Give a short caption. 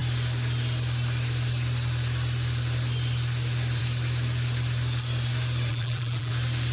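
Steady low machine hum with an even hiss over it, like a fan or motor running, unchanging throughout.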